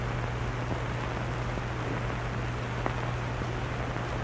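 Steady hiss with a constant low hum, the background noise of an old film soundtrack, with a single faint click about three seconds in.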